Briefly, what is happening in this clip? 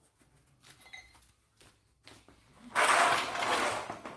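Hydraulic trolley jack being set under a van and pumped to lift it.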